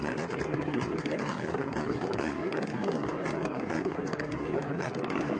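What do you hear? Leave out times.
Steady, rough rushing noise of wind and travel over the ice, with a grainy texture and no engine tone. It is even in loudness throughout.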